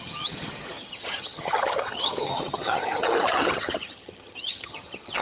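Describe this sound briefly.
Water splashing in several short bursts as a hooked pike thrashes at the surface, while small birds sing in quick high chirps.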